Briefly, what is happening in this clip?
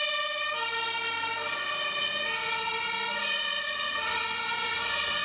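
German two-tone fire-engine sirens (Martinshorn) from several fire engines at once, each stepping between a high and a low note, out of step with one another. A low vehicle rumble runs under them at times.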